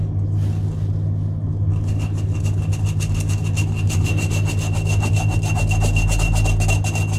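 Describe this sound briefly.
Electric mixer running with a steady hum.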